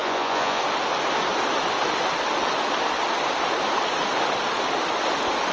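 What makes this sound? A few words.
stream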